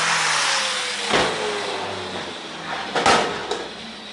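Angle grinder with an abrasive disc grinding mill scale off a steel plate, then switched off and spinning down with a slowly falling whine. Three sharp knocks, about a second in, past three seconds and near the end.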